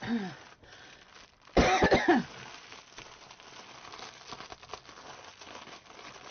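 A woman coughs once, loudly, about one and a half seconds in, then a steady light crinkling of cellophane wrapping as the wrapped bags of diamond-painting drills are handled.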